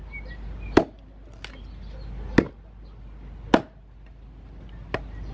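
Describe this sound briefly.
A meat cleaver chopping pork ribs on a wooden chopping board.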